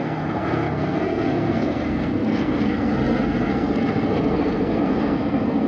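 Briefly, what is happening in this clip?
Boeing B-17 Flying Fortress's four Wright R-1820 Cyclone radial piston engines and propellers droning in a low flypast.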